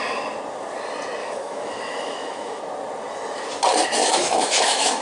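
A quiet stretch with faint breathing, then about three and a half seconds in, a second and a half of rustling and clattering as ingredients and containers are handled over the roasting pan.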